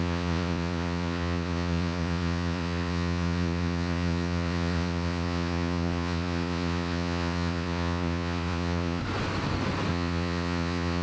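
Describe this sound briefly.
Motorcycle running at road speed, its engine a steady drone under a strong rush of wind over the microphone. The bike is a Honda CB1100EX with an air-cooled inline-four.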